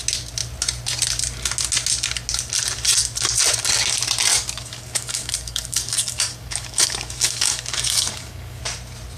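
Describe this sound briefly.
A foil Magic: The Gathering booster pack wrapper is torn open and crinkled by hand.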